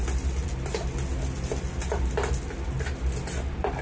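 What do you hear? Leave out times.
Plastic rice spatula scraping and tapping against the inside of a small nonstick electric pan as fried rice is scooped out: irregular clicks and scrapes over a steady low hum.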